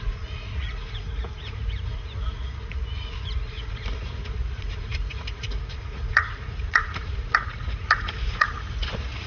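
Field ambience with a low wind rumble on the microphone and birds chirping. About six seconds in, a run of five sharp clicks about half a second apart.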